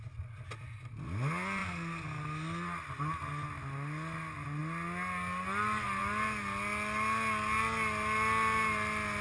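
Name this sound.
snowmobile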